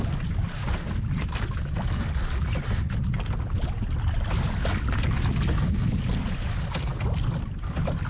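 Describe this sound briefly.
Wind buffeting the microphone in a steady low rumble, with choppy sea water slapping and splashing against the small wooden boat's hull in frequent short surges.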